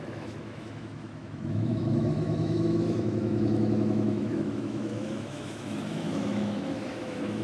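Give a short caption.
Wind buffeting the microphone and tyres hissing on the wet road as a Sur-Ron X electric dirt bike rides through rain, with a thin motor whine slowly falling in pitch as the bike slows.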